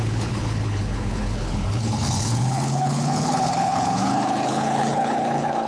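Engine of a classic 1960s stepside pickup truck running low, then revving up about one and a half seconds in and staying loud under hard acceleration as it pulls away.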